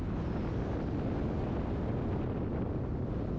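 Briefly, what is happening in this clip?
Wind rushing over a pole-mounted camera's microphone during a tandem paraglider flight: a loud, steady, deep rumble of air noise.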